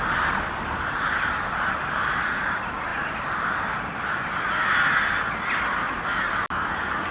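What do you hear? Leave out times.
A flock of crows cawing, many calls overlapping into a continuous chorus.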